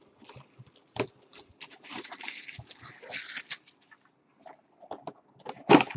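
Hands unwrapping and opening a cardboard trading-card box: plastic wrap crinkling and cardboard scraping in scattered short bursts. The loudest burst comes about six seconds in, as the inner box is pulled up out of the outer one.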